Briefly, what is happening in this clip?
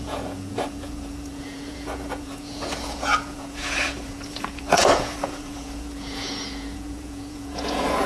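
Pen strokes and a plastic drafting triangle sliding on paper on a drafting board: short scratching and rubbing sounds with two sharp taps.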